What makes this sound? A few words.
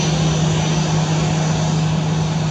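jet airliner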